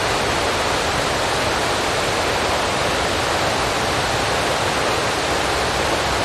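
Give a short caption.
A steady, even rushing hiss like static, with no other sound standing out.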